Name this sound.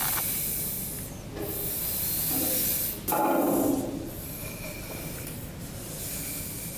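human voice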